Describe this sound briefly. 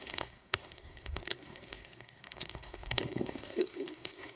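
Dry brush and grass catching fire and crackling as it burns, with rustling of dry stalks.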